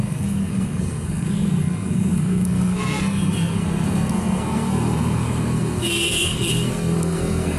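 Steady low rumble of motor-vehicle traffic or a running engine, with a short, sharper high-pitched sound about five and a half seconds in.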